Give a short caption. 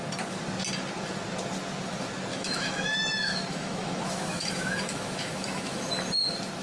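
Birds chirping faintly.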